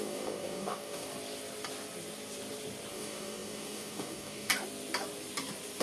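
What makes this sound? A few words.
spoon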